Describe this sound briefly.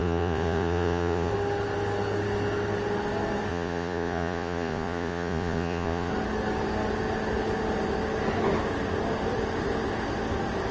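JR East E233-5000 series electric commuter train running between stations, heard from inside the passenger car.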